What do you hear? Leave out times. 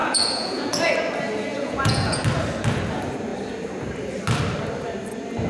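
Basketball bouncing several times on a hardwood gym floor, mixed with voices, all echoing in a large gymnasium.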